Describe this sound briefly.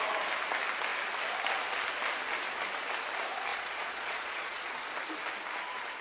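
A large audience applauding in a reverberant church after a piece ends.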